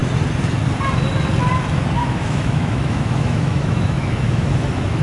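Steady low rumble with a hiss over it, with a few faint short high chirps about one to two seconds in.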